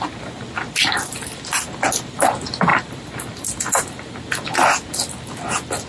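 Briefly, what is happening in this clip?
Close-miked mukbang eating sounds: wet chewing and lip smacks on gelatinous braised pork leg in spicy curry, with sticky finger-and-food noises, coming as many short, irregular smacks and clicks.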